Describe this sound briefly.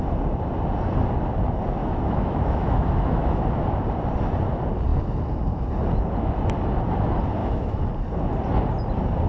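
Steady wind noise on a handlebar-mounted GoPro's microphone while riding a road bike at speed, mixed with the bike's tyres rolling on tarmac.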